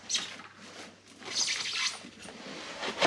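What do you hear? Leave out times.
Irregular rustling, scraping and light clicks of a fish finder power cable being worked through a hole in a boat's console by hand.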